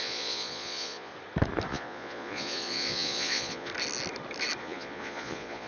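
Spinning reel working under the pull of a hooked pink salmon, in two stretches of reel noise: the first about a second long, the second about two seconds long. A dull thump comes about one and a half seconds in.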